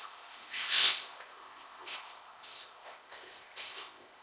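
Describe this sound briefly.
Skin of a sole being torn off by hand.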